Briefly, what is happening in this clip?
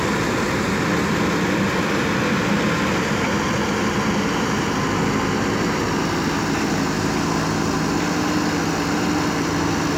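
JCB backhoe loader's diesel engine running steadily and loudly while the machine works, its low tone shifting a little as it manoeuvres and lifts its loader bucket.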